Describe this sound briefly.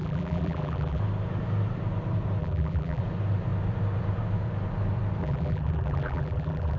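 Vehicle engine running steadily at a constant speed, a continuous low drone with no change in pitch.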